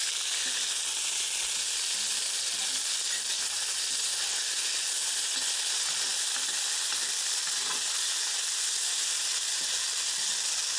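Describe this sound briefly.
Cubes of meat sizzling as they fry in hot oil in a cast-iron kazan, stirred with a metal skimmer.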